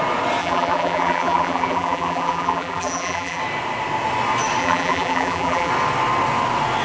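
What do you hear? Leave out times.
Steady machine-shop noise of metalworking machine tools running, with a constant high whine and scattered short, high chirps.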